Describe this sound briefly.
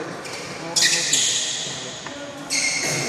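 Badminton play in a large indoor hall: repeated sharp racket-on-shuttlecock hits, echoing in the hall, with spectators' voices and shouts between them.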